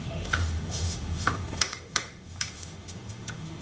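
Spoon stirring chopped, honey-coated fried nuts in a bowl, with irregular clinks and scrapes against the bowl.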